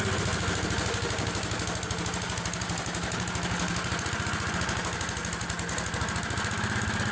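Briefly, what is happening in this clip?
Small gasoline engine of a walk-behind snowblower running steadily.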